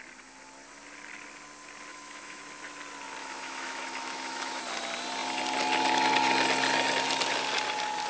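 Brushless electric motor and propeller of a Multiplex Mentor RC plane (Himax C 3528-1000 outrunner) whining steadily as it taxis, the pitch dipping briefly twice. The whine grows louder as the plane rolls close past about five and a half seconds in, then eases off.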